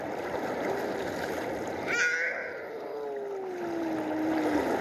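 Shallow river water rushing steadily. A brief high call about two seconds in, and a long low call that slowly falls in pitch in the second half.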